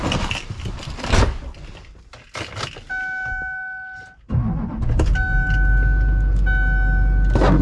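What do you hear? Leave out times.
Keys jangling and door and seat knocks as someone climbs into a pickup truck. A steady two-tone warning chime sounds.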